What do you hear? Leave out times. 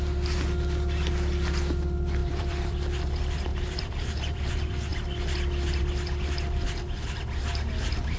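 Boat engine running with a steady low drone.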